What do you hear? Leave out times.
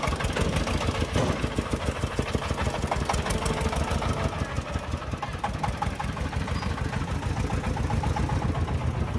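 Single-cylinder diesel engine of a homemade three-wheeled công nông tipper truck running hard with a steady, rapid chugging rhythm while the truck tips and drives its load of soil.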